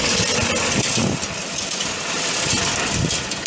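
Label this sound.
diesel engine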